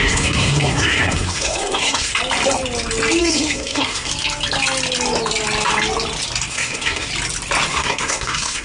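Water pouring and splashing from a small plastic toy onto wet concrete, with scattered small taps and clicks.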